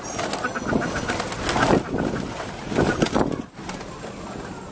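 A flock of domestic pigeons on the ground, cooing, with two louder bursts of wing flapping about two and three seconds in.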